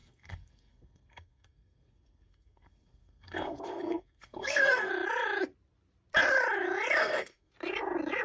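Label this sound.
dog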